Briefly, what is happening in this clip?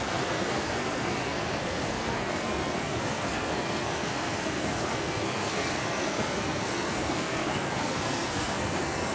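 Whitewater rapids on a large river rushing steadily and loudly, with wind buffeting the microphone.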